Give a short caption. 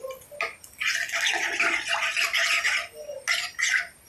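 Metal spoon scraping and clinking against a ceramic-coated skillet while stirring thinned mushroom gravy.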